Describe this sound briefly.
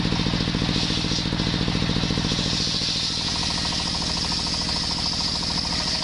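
Engine-driven circular saw bench, its stationary engine running steadily and driving the blade by a belt while the blade rips a coconut-wood beam lengthwise.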